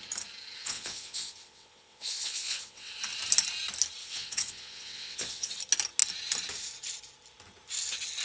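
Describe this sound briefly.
K'nex ball machine running: balls rolling and clattering along plastic tracks and parts, with many sharp clicks and rattles coming in bunches, over a faint steady tone.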